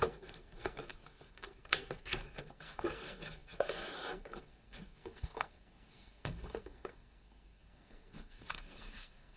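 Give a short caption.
A cardboard box and its printed card contents being handled on a wooden table: rustling and sliding of cardboard, with a few sharp knocks as things are set down.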